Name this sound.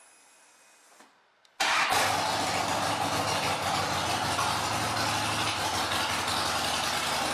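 motorcycle engine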